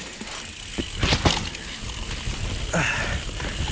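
Mountain bike rolling down a rough dirt trail: a steady low rumble of tyres and wind on the microphone, with knocks and rattles from the bike over bumps, loudest about a second in, and a brief hiss near the end.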